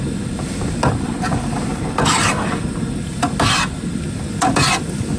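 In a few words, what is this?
handling objects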